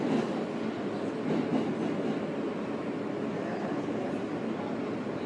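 NYC subway R160 car running at speed, heard from inside the car: a steady noise of wheels on rail and car body rattle.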